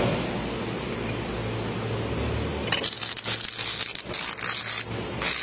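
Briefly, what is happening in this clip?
Arc welding on the steel of a container's gooseneck tunnel.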